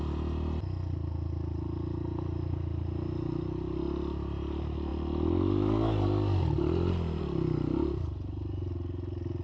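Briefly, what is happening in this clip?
Honda dirt bike engine running under way, heard from on the bike, its revs rising and falling with the throttle.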